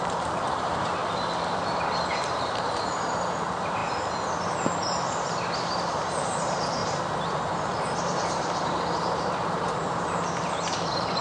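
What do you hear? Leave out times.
Outdoor parkland ambience.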